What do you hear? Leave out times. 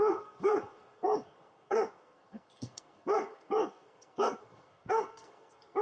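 Young Jämthund (Swedish elkhound) barking steadily at a bull moose.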